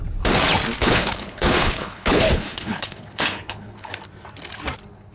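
A rapid series of loud rifle shots, about two a second, fired through a wooden door, with fainter cracks and thuds near the end.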